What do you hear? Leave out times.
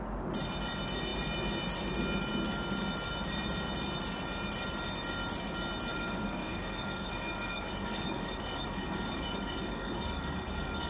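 Horn of an approaching EMD GP40-3H diesel locomotive sounding two long blasts.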